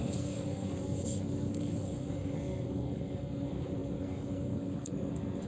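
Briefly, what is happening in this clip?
Steady hum of a concrete pump truck's engine running, with a few sharp clicks.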